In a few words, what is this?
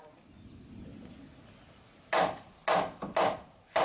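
wood striking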